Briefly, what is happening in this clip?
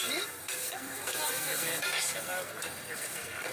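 Metal spatulas clacking and scraping against a flat steel griddle as cooked chicken is chopped and pushed into a pile, with irregular sharp strikes over the sizzle of the frying meat.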